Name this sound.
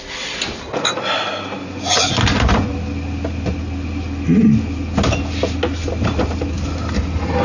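refrigerator door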